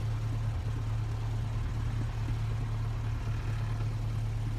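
Light airplane's piston engine and propeller running at a steady drone, heard inside the cabin.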